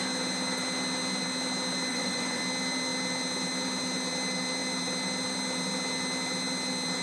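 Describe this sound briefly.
Extruder stepper motor of a Rostock Max 3D printer running steadily through a 100 mm filament extrusion.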